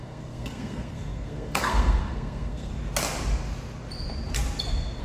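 Badminton rackets striking shuttlecocks in a large gym hall: two loud, sharp hits about a second and a half apart, with fainter hits before and after, each trailing off in the hall's echo. A few brief high squeaks of shoes on the wooden court come in near the end.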